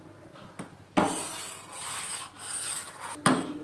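Metal spoon scraping and rubbing along the inside of a stainless steel pot while stirring milk. Two strokes, one about a second in and one near the end, each starting with a sharp knock of the spoon against the pot.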